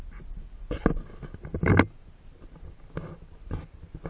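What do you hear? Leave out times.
Irregular knocks and rustles from a handheld action camera being moved around, over a low wind rumble on the microphone.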